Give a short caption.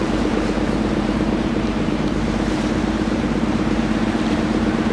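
Container ship's engines running with a steady low drone, several held tones over a deep hum, as the ship passes.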